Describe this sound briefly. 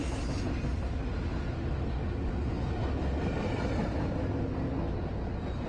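Double-stack container well cars rolling past at speed: a steady, loud rumble of steel wheels on rail, with brief higher-pitched squeals now and then.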